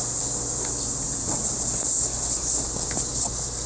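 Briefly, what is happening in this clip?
Steady high-pitched chorus of insects such as crickets.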